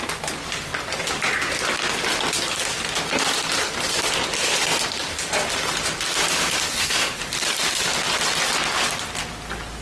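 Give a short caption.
Clear plastic packaging crinkling and rustling in irregular bursts as a wire globe bird feeder is pulled from a cardboard box and unwrapped, with a few light knocks of handling.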